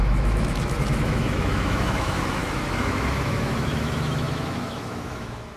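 A bus engine running steadily with road rumble, fading away near the end.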